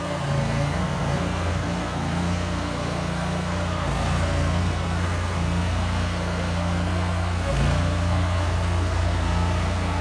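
Ride-on floor scraper, a propane-powered Bartell T2500 Terminator, running steadily under load while its front blade scrapes and peels carpet up off a concrete floor.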